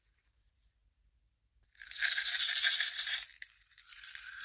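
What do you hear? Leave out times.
Plastic packaging being handled and sprinkles being poured while slime toppings are added: scattered light clicks.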